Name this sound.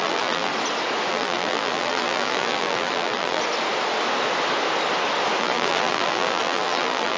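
ocean waves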